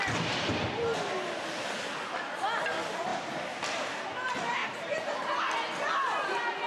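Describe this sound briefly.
Ice hockey play in a rink.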